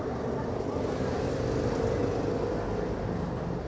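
Street traffic: a motor vehicle passing, its sound swelling to a peak about halfway through and then fading, over a steady street background.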